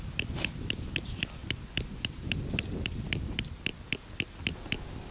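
Tent peg being hammered into the ground: a fast, even run of ringing metal-on-metal strikes, about four a second, that stops about four and a half seconds in. Steady wind rumbles on the microphone underneath.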